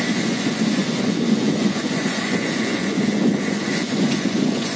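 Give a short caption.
Hydraulic vibratory piling hammer on an excavator arm, running as it vibrates a steel sheet pile into the ground, together with the excavator's engine.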